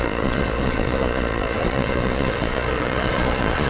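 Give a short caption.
Railroad crossing bell ringing in even, rapid strokes while a passenger train approaches.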